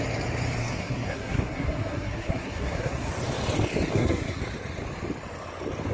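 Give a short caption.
Road traffic: double-decker buses and cars driving past, their engines and tyres running steadily.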